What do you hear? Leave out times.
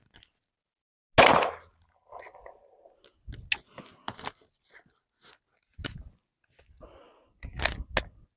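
Handgun shots during a one-reload pistol drill: sharp single reports.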